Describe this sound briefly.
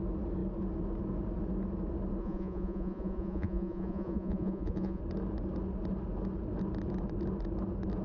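Loud, steady wind rush over the microphone of a camera mounted on a road bike riding at speed, with a constant low hum underneath.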